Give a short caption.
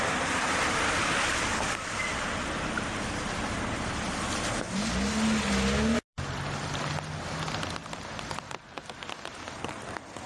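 Heavy rain pattering on a wet paved street and puddles, with many sharp drop hits.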